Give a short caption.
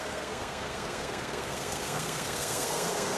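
Street traffic.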